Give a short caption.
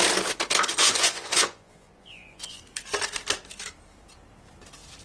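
Stained glass bench work: glass pieces and metal hand tools clicking and clinking against each other and the bench.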